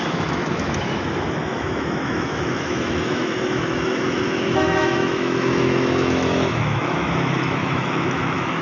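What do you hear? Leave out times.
Steady road traffic noise from passing cars and motorcycles.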